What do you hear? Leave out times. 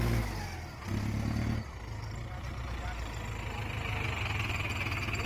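Mahindra Arjun Novo tractor's diesel engine running under load as it pulls a tine cultivator through tilled soil close by. The engine note swells and fades several times.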